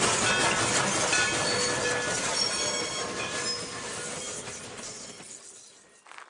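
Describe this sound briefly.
A train running on rails.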